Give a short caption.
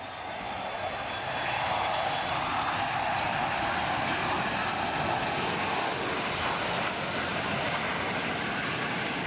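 Boeing 757-200 jet engines.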